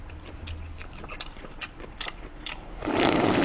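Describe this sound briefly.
A person chewing a bite of seaweed-wrapped gimbap close to a microphone: soft wet chewing with many small crunchy clicks.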